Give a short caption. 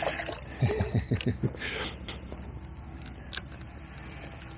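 Hooked fish thrashing and splashing at the surface as it is played to the bank.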